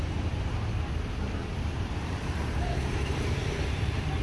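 Intercity bus's diesel engine idling steadily, with road traffic noise around it.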